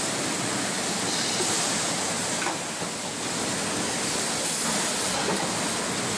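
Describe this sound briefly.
Steady machine noise of a running bottle-packing line, conveyors and a shrink-wrap machine, heard as an even, hiss-like din with no distinct rhythm.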